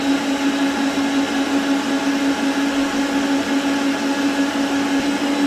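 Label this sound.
stand mixer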